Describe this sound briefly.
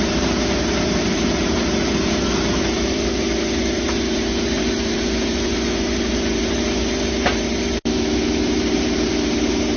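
Veneer stitching machine running with a steady hum as it joins veneer sheets with a zigzag glue thread.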